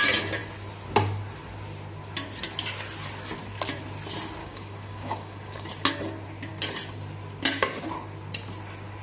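Steel ladle stirring mutton and masala in a steel cooking pot, clinking and scraping against the sides about eight times at uneven intervals, over a soft sizzle.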